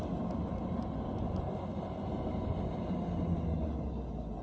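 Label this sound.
combine harvester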